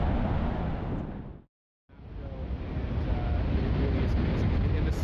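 Steady roar of the Horseshoe Falls' water crashing into the plunge pool, mixed with wind buffeting the microphone. It fades out about one and a half seconds in, drops to a short silence, then a similar steady rush of water and wind comes back.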